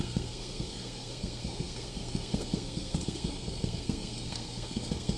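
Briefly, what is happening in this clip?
A pen writing kanji on paper: a quick, irregular run of short scratching and tapping strokes over a low steady hum.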